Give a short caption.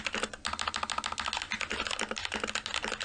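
Fast continuous typing on an NK65 Milkshake mechanical keyboard: prelubed NK Silk Yellow linear switches under PBT Cherry-profile keycaps, in a polycarbonate case with an aluminium plate and band-aid modded stabilizers.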